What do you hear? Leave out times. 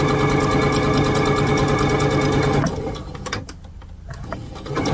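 Electric household sewing machine stitching.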